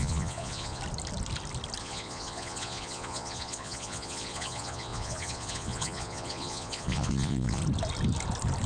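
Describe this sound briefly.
Garden-pond waterfall: water trickling off a mossy stone ledge and splashing into the pond in a steady fine patter.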